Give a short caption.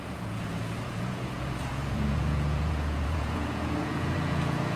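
Diesel engines of heavy demolition machinery, an excavator and dump trucks, running steadily and swelling in load for a while.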